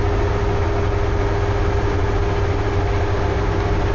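Steady low mechanical hum with hiss and a faint held tone, unchanging throughout: background machine noise of the kind a fan or air conditioner makes.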